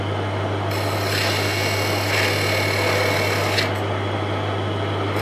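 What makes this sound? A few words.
wood lathe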